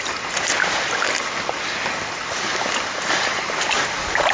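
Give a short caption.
Lake water lapping and splashing in short, irregular bursts over a steady hiss.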